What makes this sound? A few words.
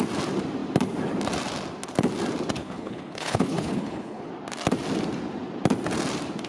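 fireworks battery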